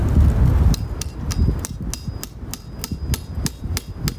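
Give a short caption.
Hammer driving a sap spout into a maple trunk.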